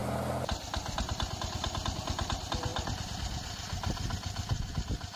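Mini tractor engines running. A steady engine hum gives way, about half a second in, to a different small engine running with a rapid, uneven beat.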